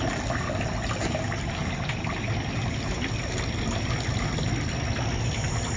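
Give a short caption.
Outdoor garden ambience: a steady high-pitched insect drone over a soft rustling hiss.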